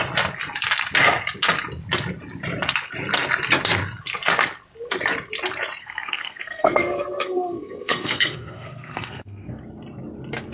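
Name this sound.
ladle and pot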